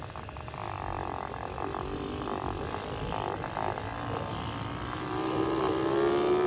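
Engine of a small off-road vehicle running as it drives along a dirt track, its pitch climbing from about two-thirds of the way in as it pulls uphill.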